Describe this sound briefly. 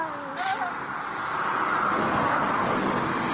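A road vehicle approaching and passing close by.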